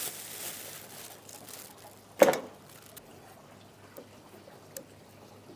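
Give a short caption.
Household clatter: a run of irregular knocks and clinks.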